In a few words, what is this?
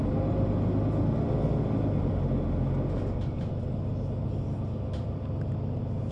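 bus engine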